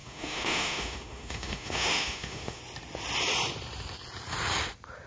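A person breathing close to the microphone: a run of breathy hissing swells, one about every second and a half.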